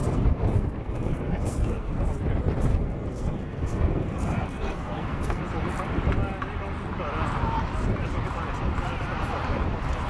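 Wind buffeting the camera microphone in a steady low rumble, with faint shouts of football players on the pitch coming through in places.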